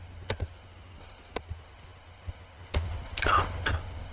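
A few faint, irregular computer mouse clicks over quiet room tone, with a quick cluster of clicks about three and a half seconds in.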